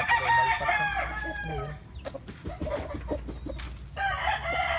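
Rooster crowing twice: one long crow of about two seconds at the start, and a second crow beginning about four seconds in, with a few light knocks and rustles between them.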